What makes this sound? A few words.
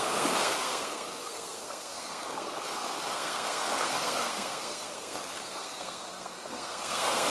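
ocean waves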